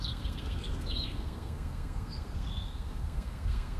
haan, stadtpark, schilf, wind, hund
morgens im stadtpark, wind im schilf, ein hund bellt
soundmap nrw:
social ambiences, topographic fieldrecordings